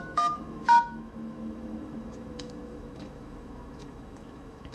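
Goophone i6's dialer keypad sounding three short two-tone touch-tone beeps in quick succession, about half a second apart, as a star-hash service code is keyed in to change the boot logo. A few faint taps follow.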